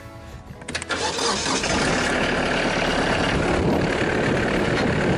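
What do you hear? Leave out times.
A vehicle engine is started with the key.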